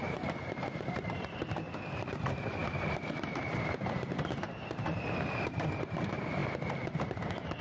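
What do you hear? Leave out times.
Large aerial fireworks display: shells bursting in dense, continuous crackling bangs.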